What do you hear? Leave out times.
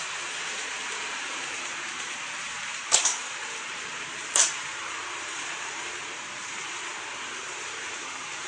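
Model trains running on the layout track: a rattling clatter of small wheels on the rails with a faint motor hum.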